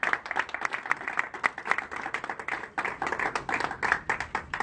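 A small audience applauding, many pairs of hands clapping quickly and unevenly, dying away just before the end.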